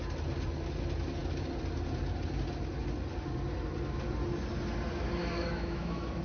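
GAZ-66 truck's V8 petrol engine running steadily under way, heard loud from inside the cab, which sits directly over the engine.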